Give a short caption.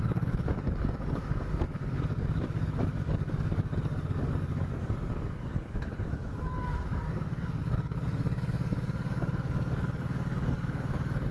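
Chopper motorcycle's engine running steadily on the road.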